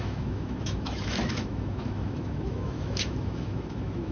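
A few light clicks of clothes hangers and a brief rustle of fabric as a robe is taken off the rail and held up, with one sharp click about three seconds in.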